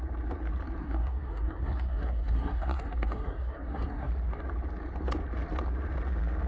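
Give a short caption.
A motor vehicle's engine running steadily as it drives over a rough dirt track, with a heavy wind rumble on the microphone and scattered knocks and rattles from the bumps.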